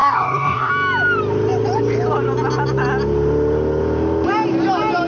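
A motor vehicle's engine running steadily with a low hum, growing a little louder and then cutting off abruptly about three-quarters of the way through, with high voices calling out over it at the start and chatter after it stops.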